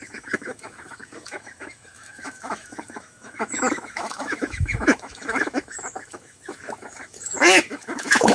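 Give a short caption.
Small flock of ducks, Itik Pinas among them, quacking and chattering on and off as they swim and dabble.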